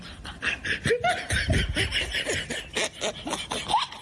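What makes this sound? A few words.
laughter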